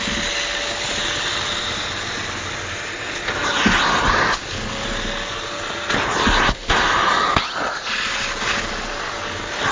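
Kärcher Puzzi 8/1C spray extractor's suction motor running with a steady whine, the clear upholstery hand tool drawn across a cloth seat and sucking up dirty water. The suction grows louder and hissier three times, a few seconds apart, with a brief dropout in the middle.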